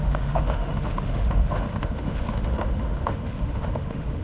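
An old SUV's engine runs with a steady low rumble as it pulls away down a dirt track, with scattered small crunches and clicks of gravel throughout.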